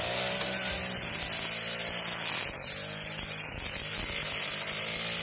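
Engine-driven brush cutter running at high speed as it cuts through tall grass. Its engine pitch sags and recovers about every second and a half as the blade sweeps through the grass.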